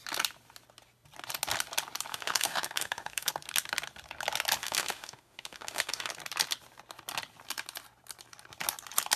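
Plastic packaging bag crinkling and rustling as hands handle it and pull it open. A short crackle comes just after the start, then quick, irregular crinkles run on nearly without a break from about a second in.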